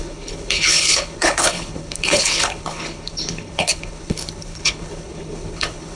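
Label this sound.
ladle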